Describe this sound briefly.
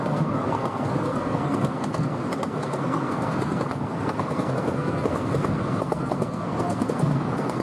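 Miniature steam locomotive, a model of a Southern Railway Merchant Navy-class 4-6-2, running with its train: a steady rumble and clatter of the carriage wheels on the track.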